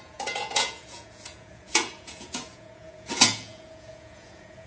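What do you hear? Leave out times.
Stainless steel pot lid clattering as it is set onto a cooking pan: several metallic clinks.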